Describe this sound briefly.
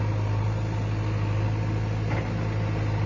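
A vehicle engine idling steadily, giving a low, even drone.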